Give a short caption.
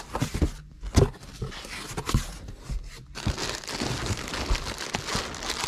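Plastic wrapping crinkling and rustling as hands dig into a cardboard box and pull at wrapped items.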